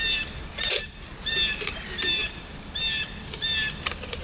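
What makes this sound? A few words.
bird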